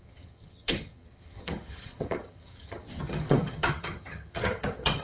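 Household items being handled and set down on a wooden dining table: a sharp click about a second in, then a run of light knocks and rustling.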